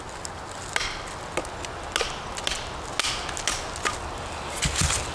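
Wooden baton striking the spine of a Kephart XL knife, driving the blade down through a stick of fatwood to split it: about ten sharp knocks, roughly two a second, the heaviest pair near the end.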